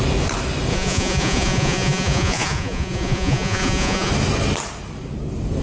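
Ball smacking into baseball gloves three times, about two seconds apart, as two players throw and catch, under a steady low hum.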